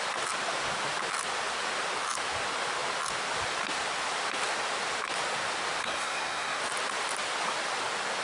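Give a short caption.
Knife cutting burdock root on a wooden cutting board.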